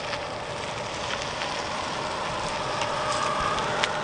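Tesla Model 3 rolling up slowly at low speed: a steady tyre hiss with small crackles from the road surface, and a faint whine near the end.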